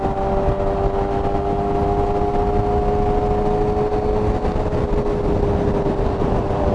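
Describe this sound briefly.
Sport-bike engine pulling at highway speed under heavy wind rush on the helmet microphone.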